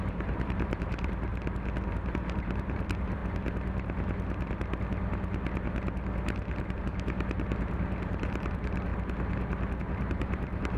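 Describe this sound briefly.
Class 731 diesel locomotive running steadily, heard inside its cab: the engine drones low and even, with many small clicks and rattles over it.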